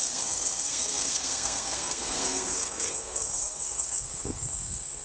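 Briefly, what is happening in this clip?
Czech Railways class 680 Pendolino electric tilting train passing close at speed.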